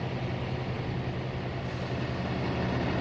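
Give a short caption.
Diesel engine of a CFR LDE2100 (060-DA) diesel-electric locomotive, a Sulzer unit, running at idle with a steady low drone.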